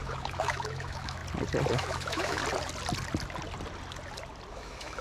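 River water flowing steadily, with a splashy burst of water about one and a half seconds in and a couple of short sharp knocks.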